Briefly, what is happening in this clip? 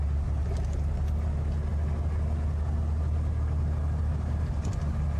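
Vehicle engine and road noise heard from inside the cab while driving.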